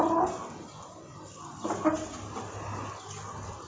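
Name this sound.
chicken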